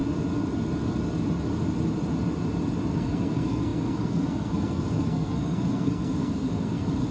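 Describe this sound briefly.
Burner of a small foundry crucible furnace running, a loud, steady rushing noise with a faint even hum, as it heats bronze for pouring.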